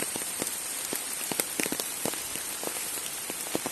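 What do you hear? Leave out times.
Steady rain falling on trees, leaves and grass.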